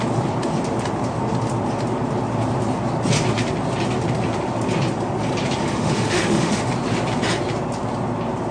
In a articulated bus from Valkenswaard to Eindhoven
Valkenswaard, The Netherlands, February 2012